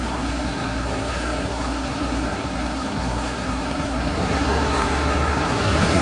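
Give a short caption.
Isuzu Erga city bus idling.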